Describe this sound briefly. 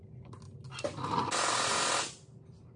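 Scattered metal clinks, clanks and scrapes of hand tools on drum brake shoes and their return springs as they are fitted to a truck's steer axle, over a faint low hum.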